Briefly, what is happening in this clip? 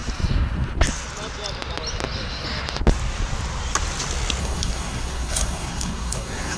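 Kick scooter and skateboard wheels rolling over a concrete skatepark with a low rumble, broken by sharp clacks of decks and wheels striking the surface.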